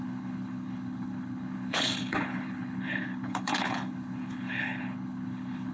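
Archery gear being handled: two sharp knocks about half a second apart, followed by softer rustling and clicks as arrows are handled and nocked on the compound bow.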